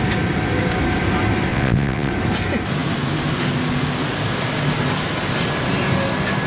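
Cabin noise inside a Boeing 737-800: a steady low rumble from its CFM56-7B engines and the airflow, with a couple of light clicks and a low hum that comes in near the end.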